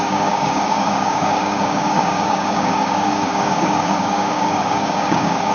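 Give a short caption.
Samsung WF6520N7W front-loading washing machine on a quick wash, taking in water: a steady rushing hiss.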